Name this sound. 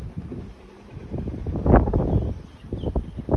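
wind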